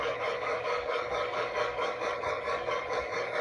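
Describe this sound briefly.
Model steam locomotive's onboard sound system playing an even, steady rhythm of steam chuffs while the model runs along the track.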